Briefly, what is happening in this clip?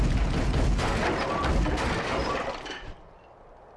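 A man's shout.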